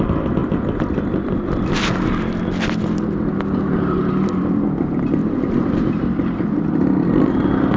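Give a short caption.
Yamaha RX100's two-stroke single-cylinder engine running through a custom expansion-chamber exhaust while riding.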